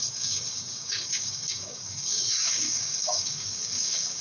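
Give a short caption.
Beef gola kababs and sliced onions sizzling on a hot sizzler tray: a steady high hiss, with light clinks of the pan and spatula against the tray.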